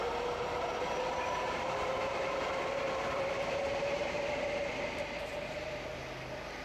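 Metro Gold Line light-rail train passing, its running noise swelling and then fading as it moves away. A faint whine slowly rises in pitch underneath.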